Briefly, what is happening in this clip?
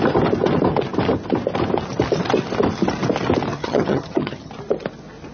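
Horse-drawn carriage.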